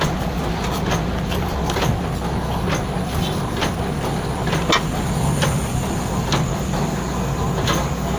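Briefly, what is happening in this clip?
Scattered metal clicks and scrapes of a filter wrench as a diesel engine's spin-on fuel filter is screwed on and tightened.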